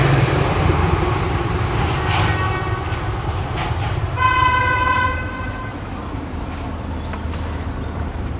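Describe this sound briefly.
A vehicle passing.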